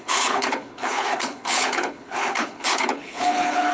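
Vinyl cutting plotter cross-cutting the vinyl roll: a string of short scraping bursts as the cutting head sweeps across the material. About three and a half seconds in, the steady whine of the plotter's motors takes over.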